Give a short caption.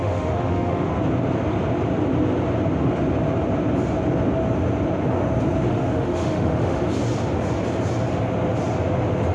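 MTR Island Line M-Train electric metro train running between stations, heard from inside the car: a steady rumble of wheels and running gear with a faint steady whine over it.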